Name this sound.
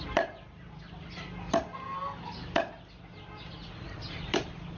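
cleaver chopping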